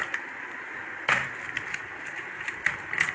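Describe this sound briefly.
Corrugated cardboard box being slit with a blade and torn open by hand: irregular scraping, ripping and rustling of cardboard and packing tape.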